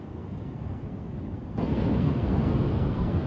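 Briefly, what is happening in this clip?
Shallow sea water washing over a rocky reef flat, with wind buffeting the microphone.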